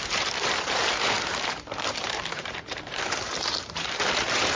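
Clear plastic packaging bag crinkling as it is handled, in irregular rustles that grow a little louder near the end.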